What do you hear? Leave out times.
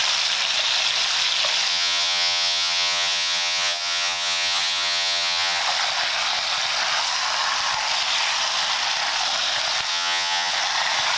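Seasoned pork ribs sizzling in hot oil in a cast-iron pan.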